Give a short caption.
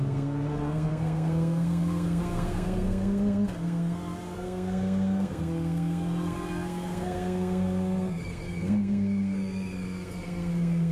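Hyundai i30 N TCR race car's turbocharged four-cylinder engine at racing speed, heard from inside the cabin: revs climb through the gears, drop at each quick shift and fall away under braking.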